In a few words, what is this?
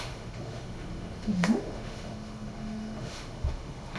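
cat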